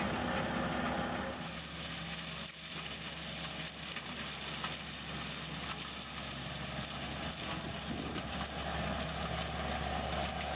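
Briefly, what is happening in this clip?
Brown Brontosaurus forestry mower head spinning on a Cat 299C compact track loader, its diesel engine running under load as the head mulches brush: a steady machine drone with a high whine on top.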